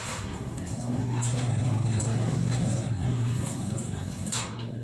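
Low engine rumble of a passing vehicle, swelling about a second in and fading again over the next few seconds.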